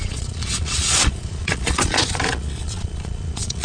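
Handling noise as an eyeshadow palette is taken out of its cardboard box and opened: scraping and a series of light clicks and taps of cardboard and plastic.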